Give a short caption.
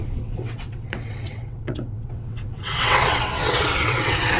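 Rotary cutter slicing through quilt layers along a ruler's edge, trimming the last side square.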